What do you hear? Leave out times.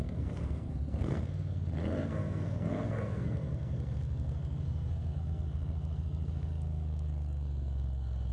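Ducati Monster 620's air-cooled L-twin engine running as the bike rides off at low speed, its note shifting with throttle and gear changes.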